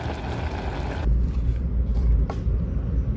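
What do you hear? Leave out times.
A pot of quinoa and vegetables simmering with a steady bubbling hiss.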